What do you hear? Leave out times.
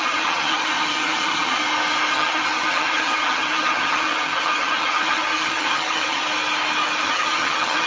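Electric heat gun running steadily, a continuous rush of hot air with a steady low hum underneath, played over a plastic bottle to shrink it around a battery pack.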